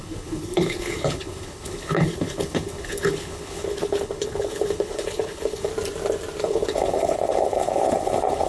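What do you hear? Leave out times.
Water poured into a glass teapot of dried chamomile, the pitch of the pour rising as the pot fills.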